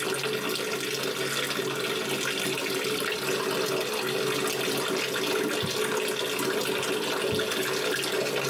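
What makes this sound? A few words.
running water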